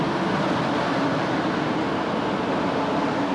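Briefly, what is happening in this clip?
A DB Class 112 electric locomotive of East German design accelerating a double-deck regional train: steady traction and wheel noise with a few faint steady tones, getting louder as it passes.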